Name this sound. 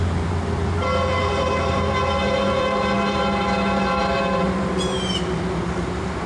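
train horn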